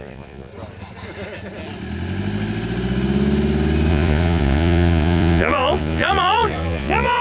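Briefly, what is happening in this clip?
Land Rover Defender 90's engine labouring and revving as it crawls through a deep rut.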